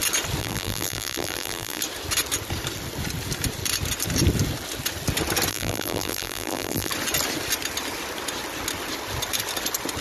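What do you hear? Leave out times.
A bicycle ridden through fresh snow: the tyres crunching through it, with irregular clicks and rattles from the bike and occasional low rumbles.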